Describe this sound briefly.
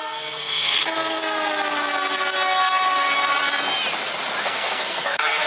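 Indonesian KAI diesel locomotives sounding long, loud S35 warning blasts on their air horns, each a chord of several tones, while the trains pass at speed over a busy level crossing with the rumble and rail clatter of the cars beneath.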